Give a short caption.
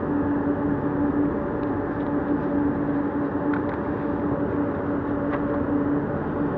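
Steady low machine hum carrying one constant tone.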